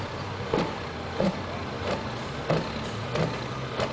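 Scania V8 diesel truck engine blipped hard again and again, a short burst about every two-thirds of a second, each burst putting out a puff of black smoke from the stacks.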